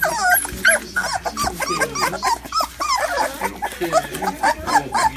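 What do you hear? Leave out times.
A litter of young puppies whining and whimpering together: many short, high cries that overlap without a break.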